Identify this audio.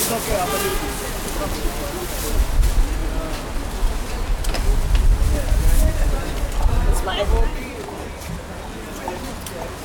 Soundscapes > Urban
LNDN SOUNDS 035
bustling, london, market, neighbourhood